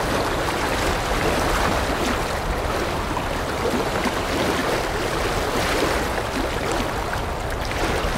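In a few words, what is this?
water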